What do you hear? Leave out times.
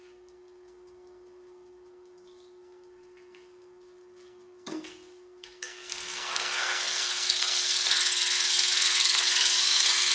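Electric car polisher with a coarse 50-grit diamond pad.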